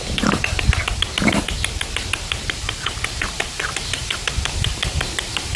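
Several cats crunching dry kibble from a shared plate: a quick run of short, sharp crunches, several a second, starting about half a second in.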